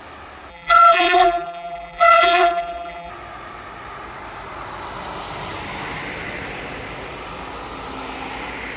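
X 73500 diesel railcar sounding its horn twice in short blasts about a second apart, the first one briefly broken, as it departs. Its diesel engine and wheels then grow louder as it runs past close by.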